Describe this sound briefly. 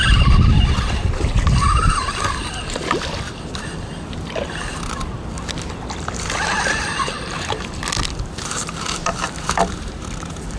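Spinning reel being cranked to reel in a hooked fish.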